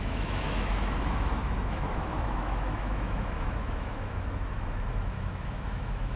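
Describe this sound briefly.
Road traffic on a village street: a car passes close by.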